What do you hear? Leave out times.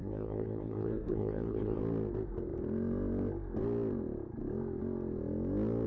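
1986 MStar (Maico) 500 two-stroke single-cylinder dirt bike engine ridden on trail, its pitch rising and falling over and over as the throttle is opened and closed. The engine is being broken in after a rebuild. Clatter and knocks from the bike over rough ground run through it.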